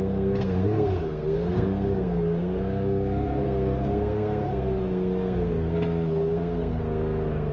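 Side-by-side UTV engine running at low, steady revs as it crawls along a rocky dirt trail, the pitch wavering with throttle changes about half a second in and dropping as it eases off near the end. A few light knocks as the machine goes over the ground.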